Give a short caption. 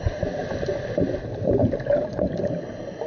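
Underwater sound heard through a camera housing.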